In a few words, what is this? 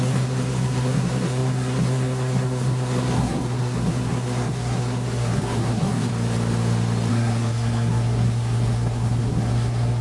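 boat motor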